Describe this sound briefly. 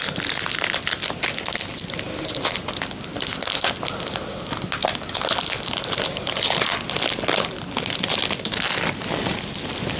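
Foil wrapper of a Yu-Gi-Oh! booster pack being torn open and crinkled by hand: an irregular run of soft crackles and rustles.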